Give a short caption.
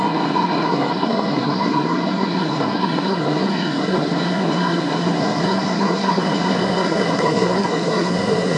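Kamov Ka-26 helicopter's twin radial piston engines and coaxial rotors running steadily in a low hover as it creeps closer: an even, loud engine-and-rotor drone with a high whine running through it.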